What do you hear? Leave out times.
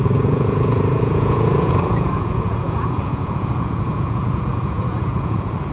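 A Yamaha Vega ZR underbone motorcycle and the motorcycles around it idling at a standstill, giving a steady low engine hum.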